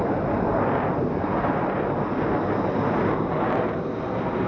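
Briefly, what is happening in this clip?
Jet roar from a USAF F-35A Lightning II's single F135 afterburning turbofan as the fighter flies display maneuvers overhead. The loud, continuous roar swells and dips a little.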